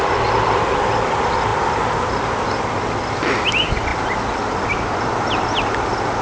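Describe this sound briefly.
Outdoor ambience: a steady rushing haze that swells and eases, with insects chirping faintly and rapidly in the background.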